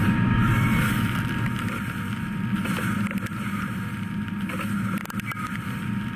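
Vertical machining center drilling steel with a Kennametal HPX carbide drill at high feed under flood coolant: a loud, steady machining noise of spindle, cutting and coolant spray, with a thin steady tone through the first half and chips ticking against the guards. A man starts speaking just before the end.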